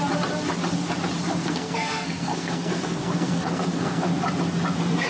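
Chicken in masala gravy sizzling in a hot kadai while a steel ladle stirs and scrapes through it, with scattered clicks of the ladle against the pan. A steady low hum runs underneath.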